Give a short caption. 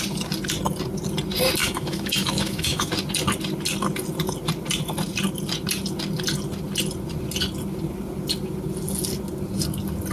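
A person biting and chewing salt-baked chicken skin and meat: irregular small clicks and smacks of the mouth.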